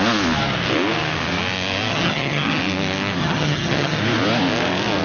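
Motocross bike engines revving on the track, their pitch rising and falling over and over as the riders open and close the throttle, with more than one bike heard at once.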